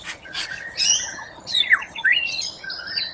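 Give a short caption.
A feeding flock of corellas calling.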